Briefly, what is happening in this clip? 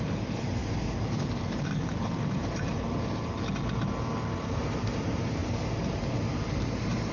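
Husqvarna Automower robotic lawn mower running as it cuts grass, a faint steady motor whine over a noisy background. Insects chirp steadily behind it.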